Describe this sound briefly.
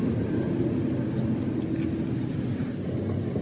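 A vehicle engine running steadily with a low rumble.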